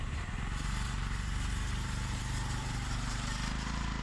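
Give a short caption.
A moving car's road noise, with wind buffeting a microphone held out of the window.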